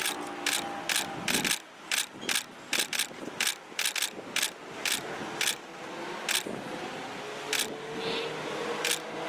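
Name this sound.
camera shutter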